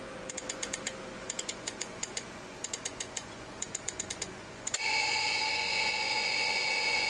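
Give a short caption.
Vintage Sankyo Model 412 electric flip-number alarm clock.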